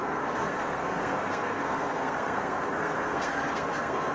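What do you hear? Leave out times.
Airbus A320's IAE V2500 turbofan engine and airflow, a steady roar inside the cabin during the climb.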